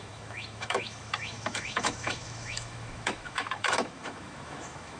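Scattered clicks and knocks of metal mounting hardware and hard plastic as a heavy tow mirror is held against a truck door and its top mounting nut is threaded on from inside the door, with a few sharper knocks in the middle.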